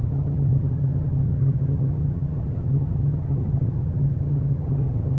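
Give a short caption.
Steady low rumble, a deep continuous hum with no distinct events.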